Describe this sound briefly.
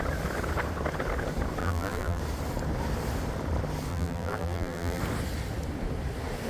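Steady wind buffeting the microphone over water washing, recorded from a small boat moving slowly on the river.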